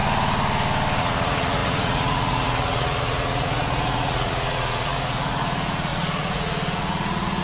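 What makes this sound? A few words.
generator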